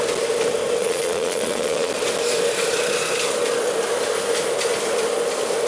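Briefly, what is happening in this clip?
Steady road noise of a bicycle ride among traffic.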